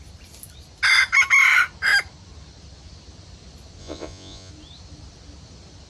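A red junglefowl rooster crows once: a short, broken crow lasting about a second, starting a little over half a second in.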